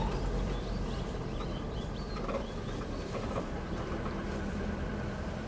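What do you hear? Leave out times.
Taxi driving along the road, heard from inside the cabin.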